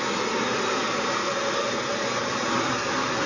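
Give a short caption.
Hoover FloorMate Edge wet floor cleaner running steadily as it is pushed over wet tile.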